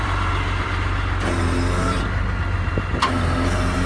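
DAF XF105.410 truck's six-cylinder diesel idling steadily with a low, even drone.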